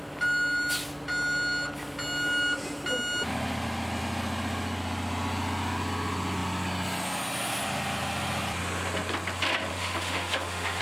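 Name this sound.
dump truck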